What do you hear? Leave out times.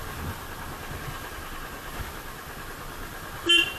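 Motorcycle engine running steadily at low speed.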